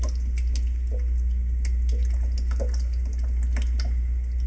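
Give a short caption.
A thin stream of water trickling from a pipe into a pool of water, with irregular small drips and splashes. A steady low rumble runs underneath.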